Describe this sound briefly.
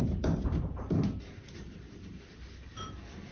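Tissue rubbing and scraping against the plastic grille of a ceiling exhaust fan in uneven wiping strokes.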